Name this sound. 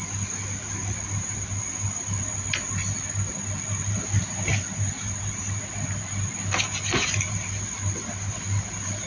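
kitten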